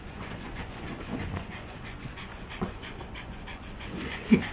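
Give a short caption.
Small terrier panting, out of breath from play.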